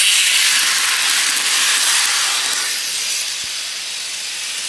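N-scale model train, an electric locomotive hauling passenger coaches on plastic track, running past with a high hissing rush of motor and wheels. It is loudest as it passes and fades after about three seconds to a low hiss as it moves away.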